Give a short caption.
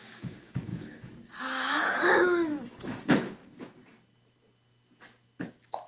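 A boy's forceful hissing breaths in and out through the mouth as the cinnamon Red Hots candy burns.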